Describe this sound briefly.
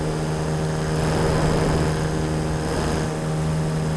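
Electric paramotor motor and propeller running steadily in flight.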